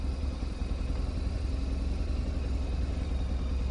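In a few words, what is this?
motorcycle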